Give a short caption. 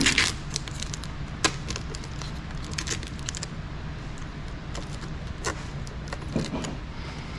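Scattered sharp clicks and taps of a tucking tool and clear paint protection film being handled around a car's side mirror, over a steady low hum.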